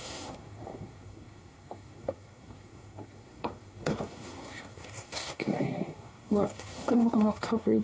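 Light clicks and taps of a clear acrylic stamp block pressed onto a plastic-cased ink pad, with a sharp click about three and a half seconds in. A person's voice is heard briefly near the end.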